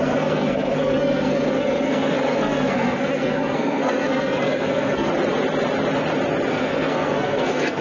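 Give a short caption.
John Deere tractor's diesel engine running steadily as it pulls a trolley loaded with earth slowly past.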